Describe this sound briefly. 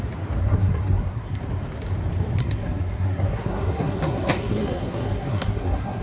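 Resort buggy riding along a road: a low rumble from the cart and its tyres.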